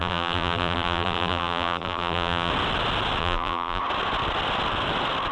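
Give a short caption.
Steady hiss and rumble of a Tamiya Wild Willy 2 RC truck's onboard FPV audio as the truck drives: its motor and tyre noise blurred together with wind and static from the analog video transmitter.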